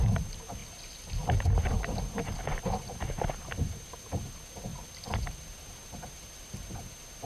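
Ocean water lapping and slapping against a kayak hull: irregular low thumps and splashes, with some wind on the microphone.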